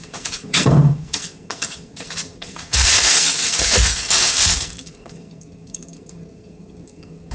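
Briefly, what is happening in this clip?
A chef's knife cutting on a wooden cutting board: scattered knocks as a bell pepper is sliced.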